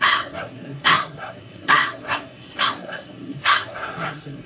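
American bully puppy giving a string of short, sharp yelps, roughly one a second. He is sick after swallowing medication.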